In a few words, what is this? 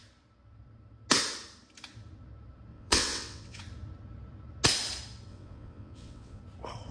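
BB gun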